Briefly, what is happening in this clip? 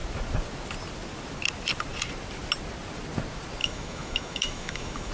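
Scattered short, sharp clicks and ticks from handling and movement as the camera and gun shift.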